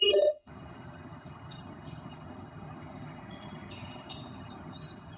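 City background: a steady low hum of distant traffic with faint bird chirps scattered through it. It follows a short loud pitched sound at the very start.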